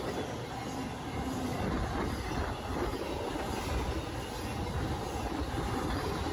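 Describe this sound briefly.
Intermodal freight train's flatcars, loaded with highway trailers, rolling past close by: a steady rumble of steel wheels on the rails with clattering knocks from the wheels and couplers.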